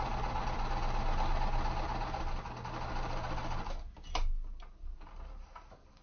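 Sewing machine stitching a quilt-piece seam at a steady, fast pace, restarted after the fabric jammed into the machine; it stops about three and a half seconds in, followed by a few light clicks.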